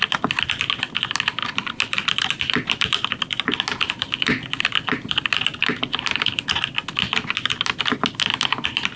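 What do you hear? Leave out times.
Steady, fast typing on a PC Salamander mechanical keyboard with Krytox-lubed Gateron Giant switches, a PBT plate, GMK Shoko keycaps and no sound dampening.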